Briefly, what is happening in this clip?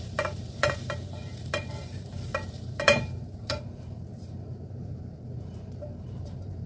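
Steak, mushroom and spinach stir-fry sizzling in a frying pan while a silicone spatula scrapes and knocks against the pan.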